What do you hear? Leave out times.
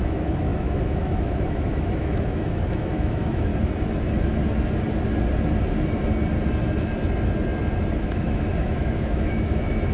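Airbus A350-900 cabin noise on final approach: a steady, even rumble of the Rolls-Royce Trent XWB engines and airflow heard from inside the cabin.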